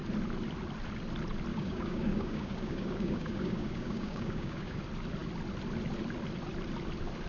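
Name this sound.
ambience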